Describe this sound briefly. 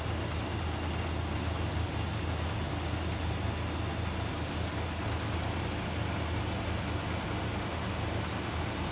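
Tomato harvester running steadily: a low engine hum under a constant rush of machinery noise.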